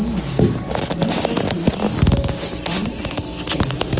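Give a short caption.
Rubbing, scraping and clicking handling noise from a phone being moved around in the hand.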